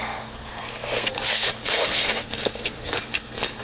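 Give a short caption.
Close-miked chewing and crunching of a shredded raw cabbage and vegetable salad: faint, irregular small mouth clicks and crunches throughout.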